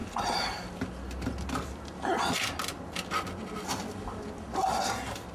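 A man's faint, breathy gasps, a few separate breaths with the loudest about two seconds in, and a short sharp click near the end.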